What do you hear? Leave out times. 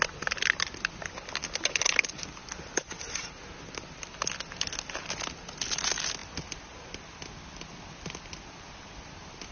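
Foil and plastic packaging of an instant noodle cup crinkling and tearing as the seasoning sachets are opened and emptied. It comes in three spells of crackling.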